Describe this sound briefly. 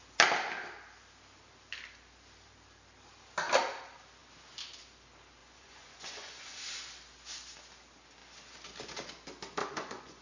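Kitchen utensils and measuring cups clacking against a plastic food-processor bowl and the countertop as herbs and spices are tipped in: a series of separate sharp knocks.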